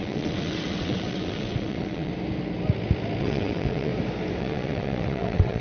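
A steady low motor-like hum under a haze of noise, with a few short sharp knocks in the second half, most of them near the end.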